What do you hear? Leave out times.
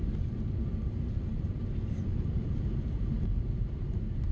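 Cabin noise inside an Airbus A330-200 rolling on the ground: a steady low rumble of engines and wheels, with a faint steady whine above it.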